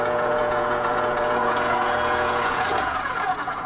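KitchenAid stand mixer running, its wire whisk beating eggs in the steel bowl: a steady motor whine that fades in the last second.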